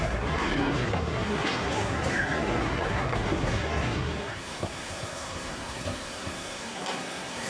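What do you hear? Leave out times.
Freightliner coal hopper wagons rolling past: a heavy wheel rumble with clicks over the rail joints and brief high flange squeals.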